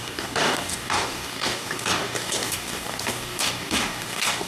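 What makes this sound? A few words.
basketball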